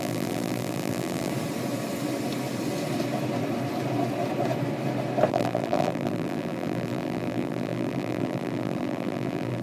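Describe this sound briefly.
Glass noodles and cabbage frying in a pan on an induction hob with a steady hiss.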